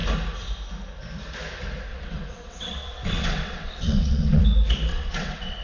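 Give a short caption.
Squash rally: the rubber ball smacks off rackets and the court walls in sharp hits, with shoes squeaking on the wooden floor.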